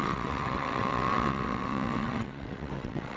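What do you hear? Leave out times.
BMW G 310 GS's 313 cc single-cylinder engine accelerating hard up through the gears.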